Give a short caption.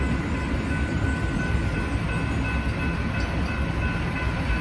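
Union Pacific local freight train rolling through a grade crossing: a steady, loud low rumble of the passing cars, with a faint high steady whine above it.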